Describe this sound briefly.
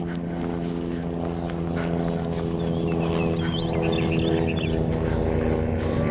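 Recorded electroacoustic soundscape: a sustained drone of several steady tones swells gradually louder.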